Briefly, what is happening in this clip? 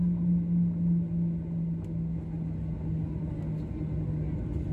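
Cabin noise inside a Boeing 737-800.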